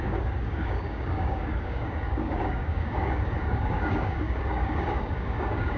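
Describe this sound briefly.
JR East 209-500 series electric commuter train running along the line, heard from inside the driver's cab: a steady rumble of wheels on rail.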